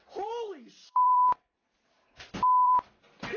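Censor bleeps, a steady 1 kHz beep sounding in short blocks, two full ones about a second and a half apart plus the tail of another at the start, cutting across a man's yelling voice.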